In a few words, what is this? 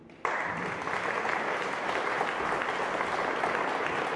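audience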